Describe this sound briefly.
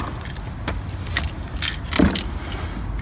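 Irregular sharp plastic knocks and clicks as a small toy car is tapped and knocked against the plastic body of a child's ride-on car.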